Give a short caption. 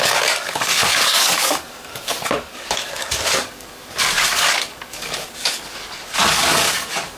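A cardboard parcel is slit open with a Real Steel Sea Eagle folding knife, and its paper and cardboard wrapping is torn and crumpled back.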